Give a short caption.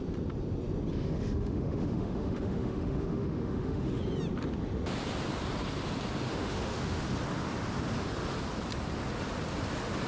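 Ocean surf breaking on a rocky shore, a continuous rush, with wind on the microphone.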